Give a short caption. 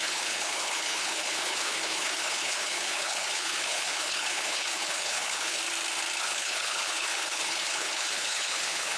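Yale forklift engine running steadily, with a low hum that comes and goes.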